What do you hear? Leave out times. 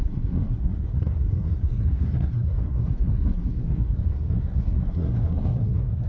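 Wind buffeting the microphone of a rider's camera on a fixed-gear track bike at race speed: a loud, steady low rumble.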